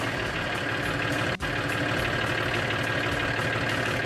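John Deere tractor's diesel engine idling steadily just after being started with the key, with a brief break in the sound about one and a half seconds in.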